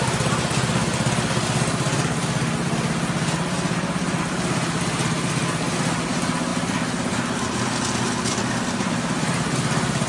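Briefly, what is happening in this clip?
Rice husk grinding mill running under load, driven by its 6.5 hp petrol engine: a steady engine drone under an even rushing noise of husk being milled.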